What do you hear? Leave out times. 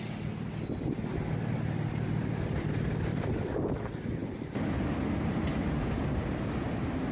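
City street traffic.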